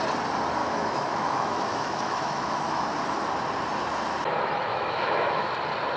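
Steady jet-engine noise of a Boeing 777 airliner flying overhead on its landing approach. About two-thirds of the way through the sound changes abruptly to the engine noise of a Jet2 Boeing 757, also passing overhead on approach.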